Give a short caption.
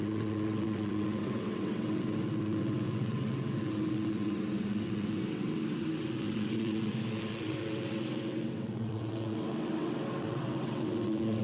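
Great Dane Super Surfer stand-on commercial mower running steadily while mowing, its engine holding an even note with small shifts in pitch as it moves across the lawn.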